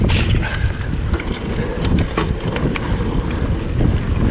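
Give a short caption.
Mountain bike descending a rough trail: wind rushing over the microphone, tyres rumbling on the ground and frequent sharp rattles and knocks from the bike over bumps.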